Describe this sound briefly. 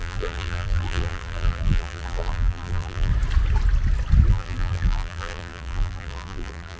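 Small wind-driven waves on a lake lapping and splashing, with wind buffeting the microphone as a steady, uneven low rumble.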